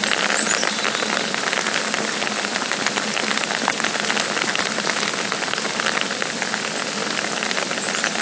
New Paltz, NY, USA - Rain Under Trees
The trees in front of College Hall at SUNY New Paltz are a great gathering area for students to gain some shade from the sun. This recording was taken during a rainy day to capture the natural sounds surrounding College Hall. The recording was taken using a Snowball condenser microphone, under an umbrella, and edited using Garage Band on a MacBook Pro.